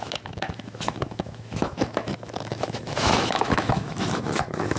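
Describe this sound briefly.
A NASCAR model car's box being opened by hand: irregular crinkling, tearing and small clicks of the packaging.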